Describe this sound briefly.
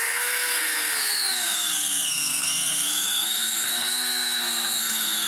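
Cordless drill driving a screw-type cone log splitter bit down into a log, splitting it: a steady high motor whine that sags in pitch several times as the cone bites under load and picks back up.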